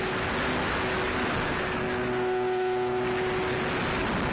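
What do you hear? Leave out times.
Electric motor and propeller of an Apprentice S15e RC trainer plane humming steadily, heard from an onboard camera under loud, constant wind rush on the microphone.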